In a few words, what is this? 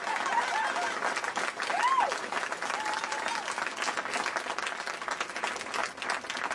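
crowd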